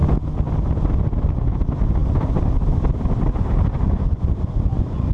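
Motorboat running at speed: a steady engine drone under heavy wind rushing over the microphone.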